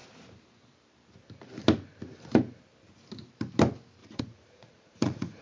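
Plastic speed cubes being set down and shifted on a tabletop: a series of sharp, irregular knocks and taps, several of them loud.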